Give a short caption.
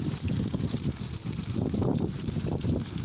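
Chopped onion and carrot sizzling loudly as they hit hot rendered pork fat in a cast-iron kazan, frying hard throughout. The sizzle starts suddenly as the vegetables go in.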